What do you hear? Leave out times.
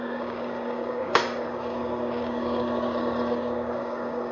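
Electric stand mixer running at one steady speed, its motor humming at a fixed pitch as the flat beater works thick cake batter in a glass bowl.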